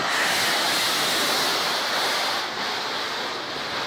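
Steady loud hiss of steam escaping from LNER Peppercorn class A1 Pacific steam locomotive 60163 Tornado, following a short click at the very start.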